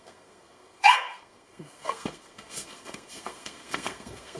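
Dogs playing rough: a sharp, high yelp that falls in pitch about half a second in, then a string of short yips and barks mixed with scuffling as they grapple.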